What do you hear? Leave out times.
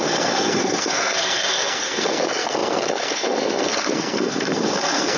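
Motorcycle engine running steadily while riding along a street, with the noise of surrounding traffic.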